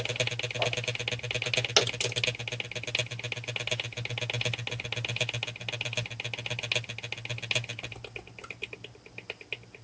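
Homemade magnet motor running on the bench: its rotor and coil assembly give a fast, even run of clicks over a steady low hum. The clicking grows fainter from about eight seconds in.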